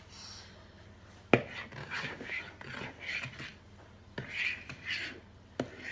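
A metal fork scraping round a plastic mixing bowl as a child stirs a fluffy butter, sugar and egg mixture, in short rasping strokes. Two sharp knocks of the fork against the bowl, about one and a half seconds in and near the end.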